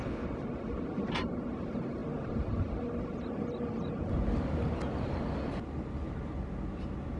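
Steady rumble of an Indian Railways express train running over the rails as it pulls away, with a single sharp clack about a second in.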